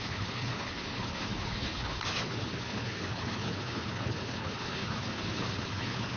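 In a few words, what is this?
background rumble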